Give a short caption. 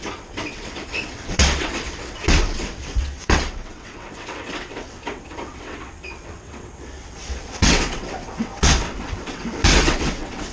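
A hanging heavy punching bag struck over and over, each hit a sharp thud.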